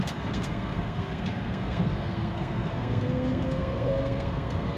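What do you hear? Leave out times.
Chiba Urban Monorail suspended car running, heard from inside the car: a steady rumble.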